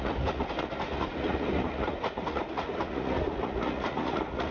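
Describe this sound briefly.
Bulleid Battle of Britain class three-cylinder steam locomotive 34072 passing at speed with a train of coaches.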